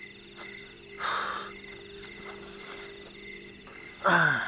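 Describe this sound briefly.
Night crickets and other insects chirring steadily in several high, even tones.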